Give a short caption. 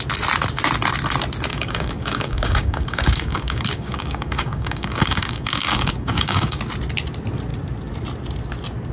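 A keychain's packaging being torn open and crinkled by hand, in irregular bursts.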